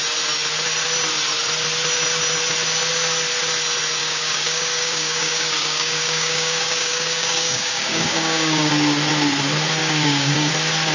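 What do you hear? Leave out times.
Electric angle grinder with a sanding pad running steadily with a high whine.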